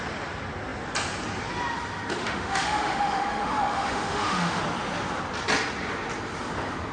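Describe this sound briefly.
Ice hockey play: four sharp cracks of sticks and puck.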